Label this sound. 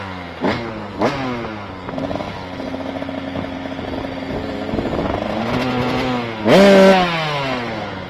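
motorcycle engine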